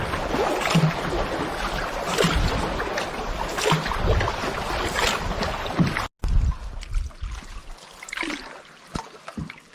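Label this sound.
canoe paddling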